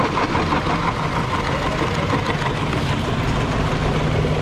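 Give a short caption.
Motor-driven ice crusher running and grinding blocks of ice into crushed ice: a steady machine hum under a dense, continuous crunching.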